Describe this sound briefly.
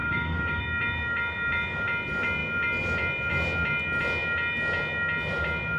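Freight train of autorack cars rolling past.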